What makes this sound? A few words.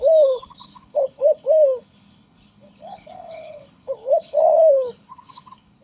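dove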